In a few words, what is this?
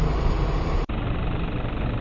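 car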